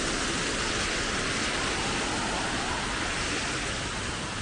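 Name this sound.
ocean waves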